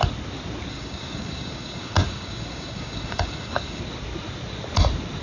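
Seal-carving knife cutting into a stone seal, chipping it: faint, sharp, irregular clicks, about ten in all, with two louder cracks about two seconds in and near the end.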